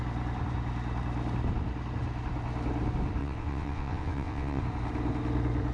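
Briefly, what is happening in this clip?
A motorboat's engine running steadily at cruising speed, heard from aboard as a constant low hum.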